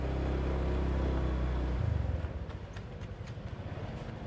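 A motor vehicle engine running, a steady low hum for about two seconds that then turns rougher and a little quieter, with a few light clicks in the second half.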